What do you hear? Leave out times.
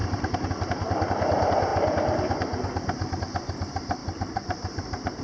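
Miniature live-steam locomotive running, its exhaust beating in rapid, even chuffs.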